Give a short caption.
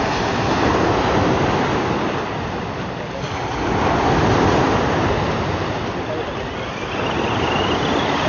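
Small sea waves breaking and washing up a gravelly beach.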